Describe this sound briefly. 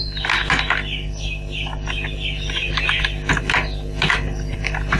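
Typing on a computer keyboard: irregular key clicks, over a faint steady hum.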